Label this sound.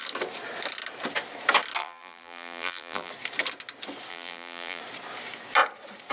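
ratchet wrench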